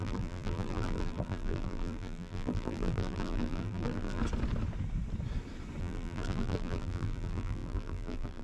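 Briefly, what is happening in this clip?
Mountain bike riding along a rough trail: a continuous rumble of tyres over the ground, with irregular rattling and clattering of the bike.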